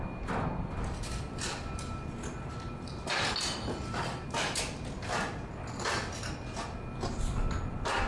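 Sound-design track of irregular sharp knocks, each with a short ringing tail, the loudest about three seconds in and another strong one near the end, over a low steady rumble and a faint steady high tone.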